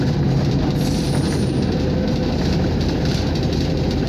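Steady running noise inside a ČSD M262.1 diesel railcar under way: a dense, even rumble from the engine and the wheels on the rails, with a steady hum running through it.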